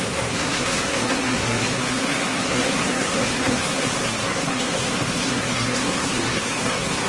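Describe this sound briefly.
Steady rain falling, an even hiss with scattered raindrops ticking.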